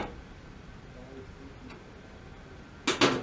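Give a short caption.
A dog barking.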